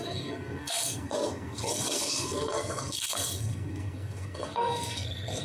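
Spatula scraping dry-roasted spices, grated dried coconut and garlic out of a kadhai into a steel bowl: rustling slides of dry seeds with a few sharp knocks of the spatula against the pan.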